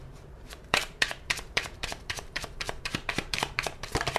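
Tarot cards being shuffled by hand, a rapid run of papery card flicks.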